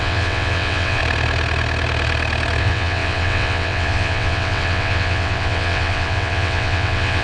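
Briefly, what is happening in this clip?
Nuffield 460 tractor engine running steadily under load while pulling a plough, a deep, even engine note with no change in pace.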